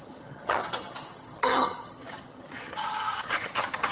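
A steel container of flaxseeds and a spoon being handled at a kitchen stove: a few knocks and clinks, then a louder half-second metallic rattle about three seconds in.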